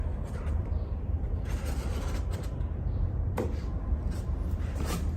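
Pen scratching on a corrugated cardboard box and the cardboard being handled, light scratching and rustling with one sharp click a little under three and a half seconds in, over a low steady hum.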